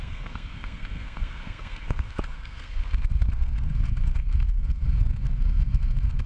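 Wind buffeting a handheld GoPro's microphone on a fast bicycle descent: a low rush of air that grows much louder about two and a half seconds in, with scattered light clicks.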